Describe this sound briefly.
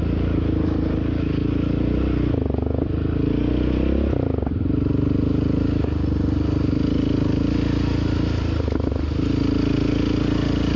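ATV engine running as it is ridden, its pitch rising and falling again and again as the throttle is opened and closed.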